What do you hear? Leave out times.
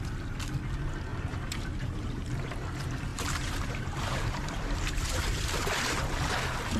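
Fishing boat's engine running steadily with a low hum.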